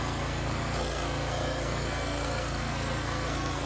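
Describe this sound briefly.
Hydraulic log splitter's gas engine running steadily while rounds are split, with a few sharp cracks of wood giving way.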